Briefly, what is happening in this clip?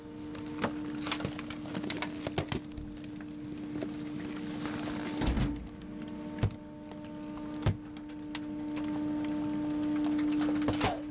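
Trash being handled in a garbage bin: plastic bags and boxes crackle, with scattered sharp knocks.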